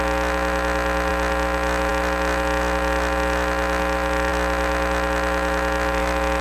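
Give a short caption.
Steady electrical hum with many overtones, faint and unchanging, picked up by the sewer-inspection camera's recording system.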